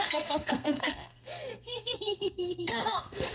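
A baby giggling and laughing, with a woman laughing along, in short bouts with a brief lull partway through.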